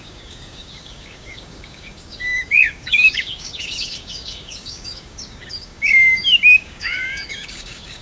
Recorded at the Castle Hill Nature reserve, just as the first UK Covid restrictions were being eased.
LOM MikroUSI, Sony PCM-A10
England, United Kingdom, 6 May 2020